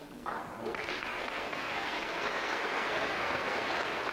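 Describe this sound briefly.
Church congregation applauding.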